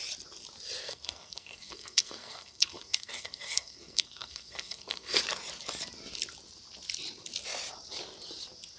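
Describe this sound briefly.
Close-miked chewing of smoked pork and rice eaten by hand, with many short irregular mouth clicks.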